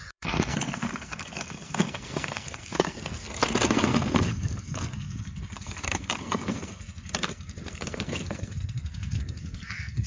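Plastic wheels of a toddler's ride-on swing car rolling over a gritty dirt path, an uneven rumble with many scattered clicks and crackles.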